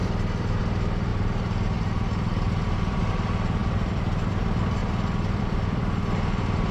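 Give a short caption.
Farm machinery engine idling steadily.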